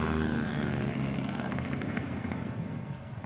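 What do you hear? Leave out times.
Road traffic.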